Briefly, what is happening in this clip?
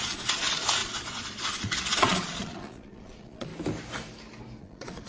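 Hands handling small metal push-type glazier points and tools on a tabletop. A single click comes first.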